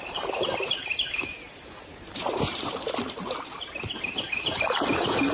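A songbird singing two short phrases of quick, repeated high chirps, about half a second in and again near the end, over a rough noise that swells and fades.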